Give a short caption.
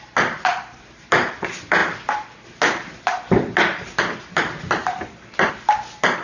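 Table-tennis rally.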